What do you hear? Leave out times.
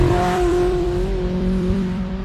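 A motor vehicle passing.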